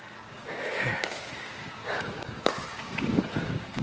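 Pickleball paddles striking a hard plastic pickleball in a rally: two sharp pocks about a second and a half apart, with faint background noise between them.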